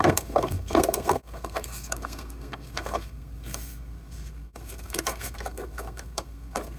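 Socket wrench ratchet clicking in quick runs as a 10 mm nut is backed off a terminal stud on an LG washer's heating element, followed by a few scattered light metallic clicks as the loosened nut is handled by hand.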